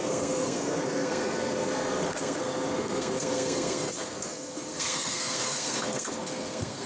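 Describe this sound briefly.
Automatic garment bagging machine running in a busy exhibition hall.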